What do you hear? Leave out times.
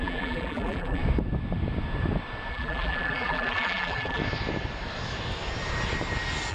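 Airbus A321 jet airliner on final approach passing low overhead.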